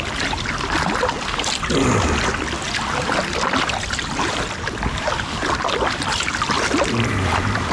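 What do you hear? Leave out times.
Kayak paddle strokes: a double-bladed paddle dipping and pulling through calm water, with repeated small splashes and drips.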